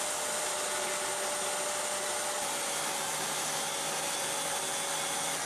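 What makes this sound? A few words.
angle grinder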